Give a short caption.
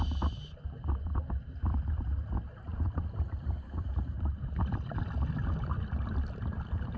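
Scuba diver breathing through a regulator, heard underwater through the camera housing.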